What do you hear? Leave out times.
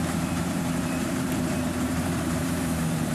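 Diesel engines of Kubota DC70 combine harvesters running steadily under load with a low, even drone, as a stuck harvester is towed up a muddy bank it cannot climb on its own.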